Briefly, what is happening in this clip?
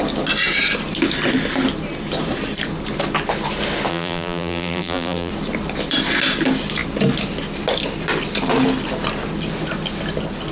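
Eating sounds.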